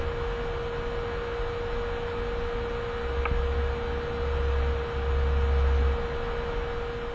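A faint, steady electrical whine on one pitch. About three seconds in there is a single click, followed by low rumbling for about three seconds.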